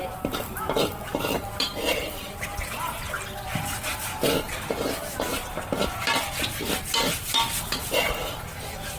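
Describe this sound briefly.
Metal ladle scraping and clinking against a blackened wok as fried rice is scooped out onto a ceramic plate, in scattered short scrapes and taps.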